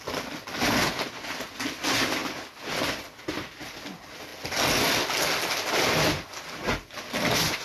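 Deflated vinyl inflatable toy being unfolded and shaken out: the thin vinyl crinkles and rustles in irregular surges, loudest a little past halfway.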